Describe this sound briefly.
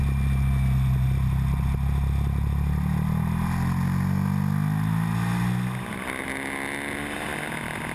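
Sport motorcycle engine heard from an onboard camera at track speed: the revs climb and fall through the gears and dip sharply with quick blips on braking, over steady wind and road noise.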